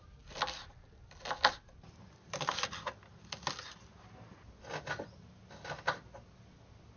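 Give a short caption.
Kitchen knife dicing an onion on a wooden cutting board.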